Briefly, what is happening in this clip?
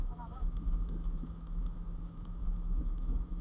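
Steady low rumble of a car driving on a wet highway, heard from inside the cabin.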